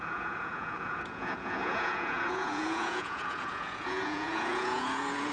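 Remote-control toy Corvette's electric motor and gears whirring as it drives, rising in pitch twice in the second half as it speeds up.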